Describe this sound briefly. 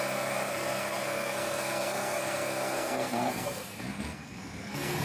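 Diesel drag-race pickup truck's engine revving up and down repeatedly during a burnout, with its rear tyres spinning and squealing on the pavement.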